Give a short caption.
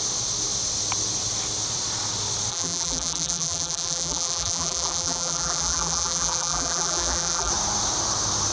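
A steady, high insect chorus trills over a low rumbling background.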